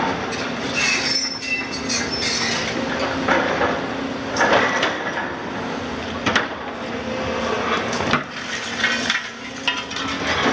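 Volvo and Hitachi KMC 400 demolition excavators at work: diesel engines and hydraulics running with a steady drone, overlaid by repeated clanks, scrapes and crunches of concrete rubble and steel as the grapple and crusher handle debris.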